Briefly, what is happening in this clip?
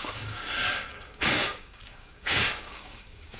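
A man breathing out in breathy sighs: three short puffs of breath, the last one longest, with softer breaths between.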